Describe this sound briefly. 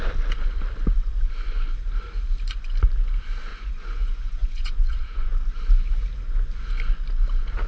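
Stand-up paddleboard being paddled across calm sea.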